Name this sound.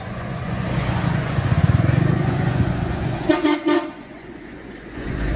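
truck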